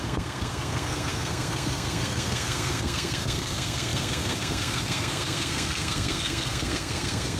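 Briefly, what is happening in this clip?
Heritage diesel locomotive running under power, heard from an open window of the moving train, with wind on the microphone and wheels on the rails.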